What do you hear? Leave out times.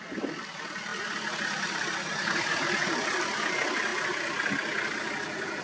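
A vehicle passing.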